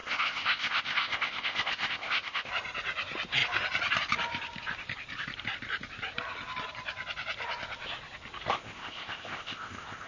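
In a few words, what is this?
dog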